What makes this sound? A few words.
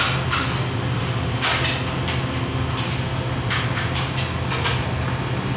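tool handling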